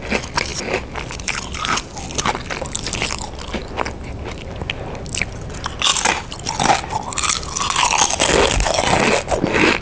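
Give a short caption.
Pringles crisps being bitten and chewed close to the microphone: an irregular string of sharp crisp crunches, with short quieter gaps between bites.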